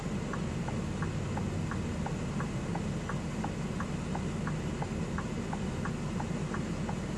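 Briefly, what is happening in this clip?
Diesel truck engine running at low speed, heard from inside the cab as a steady low rumble.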